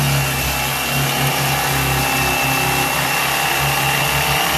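Corded electric fillet knife running steadily as its blades cut through a white crappie: a steady motor hum with a high whine.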